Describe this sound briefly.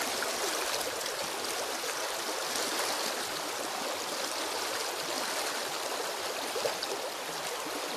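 Shallow river riffle rushing and splashing steadily, a continuous even wash of running water close by.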